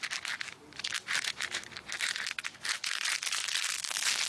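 Small ground-lit firework crackling with rapid snaps, thickening about three seconds in into a dense, steady crackling hiss as it throws sparks upward.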